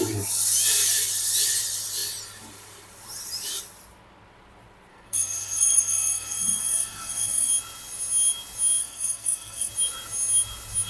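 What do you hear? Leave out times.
High-speed air-turbine dental handpiece cutting the palatal margin of a typodont upper incisor for a full-crown preparation.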